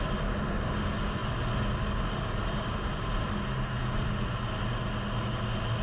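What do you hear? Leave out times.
Heavy wind rumble on the microphone over a Yamaha MT-09 motorcycle's three-cylinder engine running at speed.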